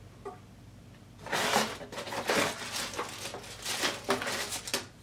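Cardboard box and plastic packaging rustling and crackling as an accessory is pulled out, starting about one and a half seconds in and stopping a second or so before the end.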